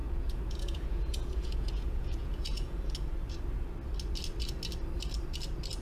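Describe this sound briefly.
A small die-cast metal toy car being handled and turned in the fingers.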